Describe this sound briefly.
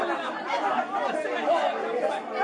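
A group of children praying aloud all at once, many overlapping voices making a dense, continuous din, with some drawn-out tones among them.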